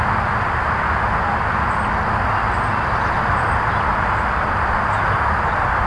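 Steady outdoor background hiss, with a few faint, short, high chirps in the first half.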